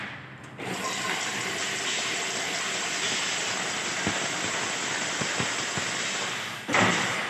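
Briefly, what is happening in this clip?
Automatic chain-link fence mesh machine running: a steady mechanical clatter and hum.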